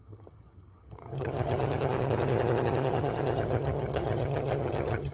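Electric domestic sewing machine stitching through thick amautik fabric: after about a second and a half of quiet the motor speeds up into a steady run of rapid needle strokes for about four seconds, then slows and stops.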